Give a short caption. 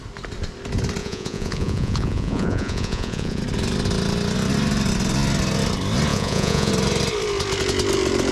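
Two-stroke dirt bike engines running.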